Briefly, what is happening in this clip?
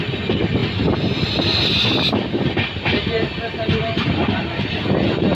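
Passenger coaches running at speed, heard from an open coach doorway: steady wheel-and-rail running noise with rapid clicks over the track and rushing air.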